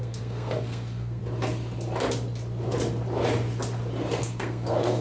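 Rustling and scuffing as a man pulls the laces out of his shoes: a string of short, irregular handling noises over a steady low electrical hum in the recording.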